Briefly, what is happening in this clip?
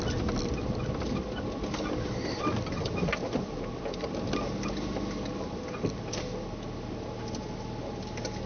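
Truck driving on a rough dirt road, heard from inside the cab: engine and road noise with scattered rattles and ticks.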